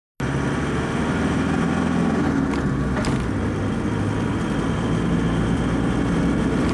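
Car driving, heard from inside the cabin: a steady low engine drone with road and tyre noise. It starts abruptly after a short silence and cuts off suddenly near the end, with a couple of faint ticks about two and a half seconds in.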